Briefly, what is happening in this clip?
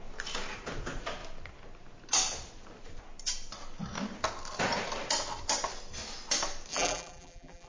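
Irregular clacks and scrapes of metal tools on a candy-making table as hot sugar is worked.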